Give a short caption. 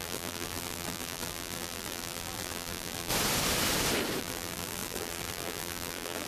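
High-pressure car wash spray wand blasting water onto a car's body: a loud, steady hiss with a few brief breaks.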